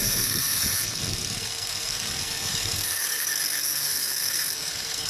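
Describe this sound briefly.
Abrasive cut-off disc grinding a lengthwise groove into the threads of an old steel head bolt held in a vise, making a steady high-pitched whine, to turn the bolt into a thread-cleaning tool.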